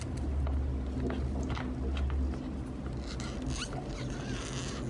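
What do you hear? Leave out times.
Sticky crackling and clicking from hands squeezing and kneading a cut-open stress ball's gooey filling and rubbery skin in a bowl of cornstarch.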